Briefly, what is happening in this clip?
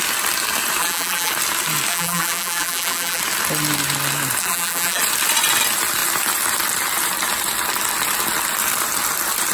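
Canned tuna and diced bell peppers sizzling in oil in a frying pan.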